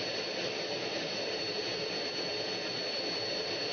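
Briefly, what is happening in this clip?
Two-seat MiG-15UTI jet fighter's turbojet running steadily in flight, a constant high whine over a steady rush of air, heard from a camera on the wing.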